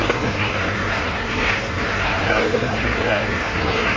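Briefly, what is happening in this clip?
A flock of birds calling: many short calls overlapping in a continuous chatter, with a few louder calls standing out now and then.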